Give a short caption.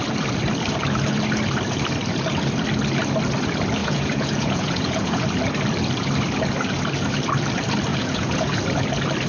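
Small rock-built cascade trickling and splashing steadily into a pond.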